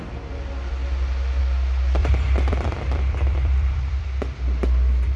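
Aerial fireworks bursting: a dense crackle at the start, then several sharp bangs from about one and a half seconds in, over a deep continuous rumble.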